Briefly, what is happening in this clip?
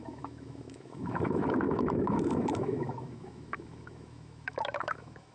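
A diver breathing underwater through a hookah air regulator.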